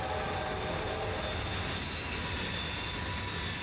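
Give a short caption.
Freight train of covered hopper cars rolling past: a steady rumble of wheels on rail, with high-pitched wheel squeal.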